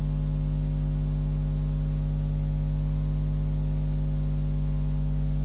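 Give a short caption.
Steady electrical mains hum with no other sound, unchanging throughout.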